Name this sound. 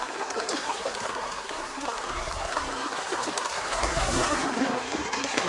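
river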